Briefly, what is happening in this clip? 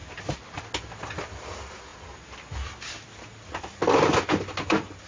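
Plastic cassette tape cases clattering and clacking as handfuls are pulled from shelves and set into a cardboard box.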